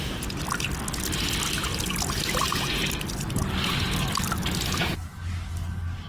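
Thin stream of water from a public drinking fountain's spout splashing and trickling over a rugged smartphone held in the hand, with scattered drips. The water sound cuts off about five seconds in, leaving it much quieter.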